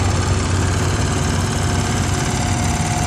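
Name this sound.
tractor engine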